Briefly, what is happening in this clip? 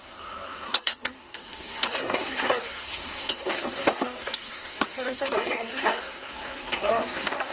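A metal spatula stirs and scrapes through frying meat masala in a steel pot, with clicks and knocks against the pot and the oil sizzling as yogurt is mixed in.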